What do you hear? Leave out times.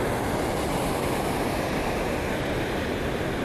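Steady rush of river water pouring over a low weir and through the whitewater just below it.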